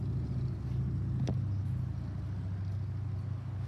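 Steady low hum of an idling engine, with one sharp click about one and a half seconds in.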